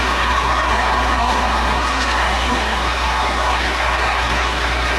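Steady electrical mains hum, made of several evenly spaced steady tones, with a faint tap about two and a half seconds in.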